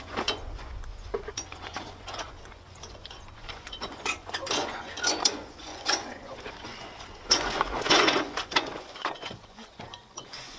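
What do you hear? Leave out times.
Barbed wire and steel parts of a barbed wire dispenser clinking, rattling and scraping as the wire is handled and worked through the machine.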